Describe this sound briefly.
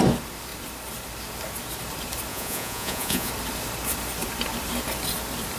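Small metal clicks and scrapes of hex keys working the retaining screws of KNS non-rotating trigger and hammer pins in an AR-15 lower receiver, holding one side while tightening the other.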